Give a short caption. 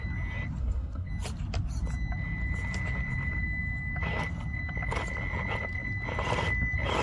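Traxxas TRX-4M mini crawler, fitted with Injora underdrive gears, whining in short spells as it is driven slowly up rock, with the plastic tyres and chassis clicking and knocking on the stones.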